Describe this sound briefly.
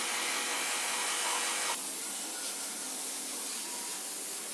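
Air spray gun hissing steadily as it sprays paint, in several short takes cut together, the hiss changing in tone at each cut.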